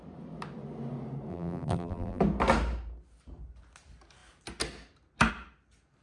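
Heavy plywood drawer running on heavy-duty drawer slides, rumbling as it rolls shut and closing with a knock about two and a half seconds in. A few sharp clicks follow, the loudest near the end.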